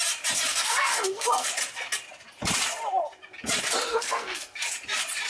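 Children bouncing on a garden trampoline: heavy thuds of landings on the mat about half a second, two and a half and three and a half seconds in, with the metal springs rattling and short children's cries and voices.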